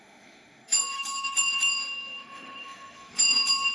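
Firehouse alarm bell ringing in two rapid bursts of about five strokes a second, the first about a second in and the second near the end, its ringing tone carrying on between them. It is the house alert that a company is being called out on a run.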